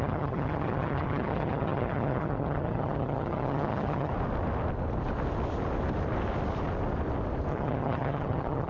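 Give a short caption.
Loud, steady wind buffeting the microphone while windfoiling on open water.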